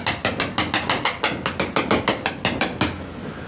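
Chalk tapped rapidly against a blackboard as dots are stippled inside a drawn box to stand for gas molecules: a quick, irregular string of sharp taps, about six a second, that stops about two and a half seconds in.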